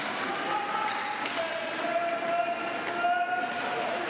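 Ice hockey play in an arena: crowd noise over sharp knocks of sticks and puck against the boards, about three in the first second and a half. From about one and a half seconds in, a long held note sounds over the crowd.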